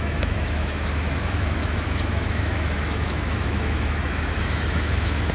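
Steady outdoor background noise: a continuous low rumble with an even hiss over it, with a few faint high ticks.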